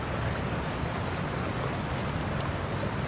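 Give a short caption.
Waterfall: water falling and splashing in a steady, unbroken rush.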